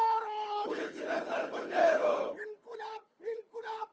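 A large crowd shouting political slogans in call and response: one voice shouts a line, the massed crowd answers together, and the lead voice then calls again in short shouts.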